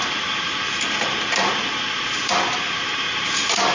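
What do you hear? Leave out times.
Irregular metal clicks and knocks, with a few longer scraping swells, as a steel tension gauge is set down on a wide band-saw blade and slid along it.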